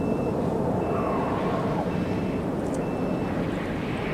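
A vehicle's reversing alarm beeping at a steady high pitch, about half a second on and half off, five beeps in all, over the steady low running of an engine.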